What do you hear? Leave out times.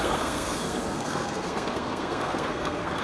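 River water rushing over the gravel shore, with wind on the microphone.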